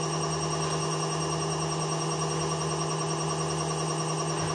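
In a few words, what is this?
washing machine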